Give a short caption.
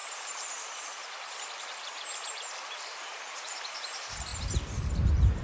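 Outdoor background noise with small birds chirping and twittering.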